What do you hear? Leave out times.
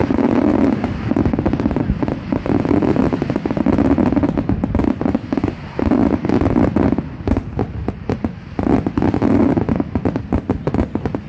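Fireworks display: a rapid, dense barrage of bangs and crackling.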